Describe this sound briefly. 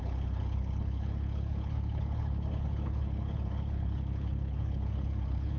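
Mini stock race car's engine running steadily at low revs, heard from inside the car as a loud low drone.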